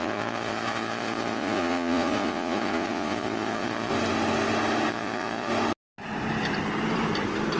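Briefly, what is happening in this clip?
Heavy diesel machinery running steadily: a Caterpillar E200B hydraulic excavator digging, and a Hyundai dump truck driving.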